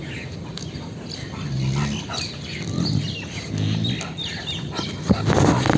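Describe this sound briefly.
Chow chow puppies playing, making soft low vocal sounds.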